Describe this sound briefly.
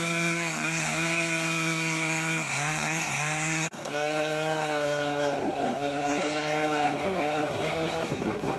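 Two-stroke chainsaw cutting into a tree trunk.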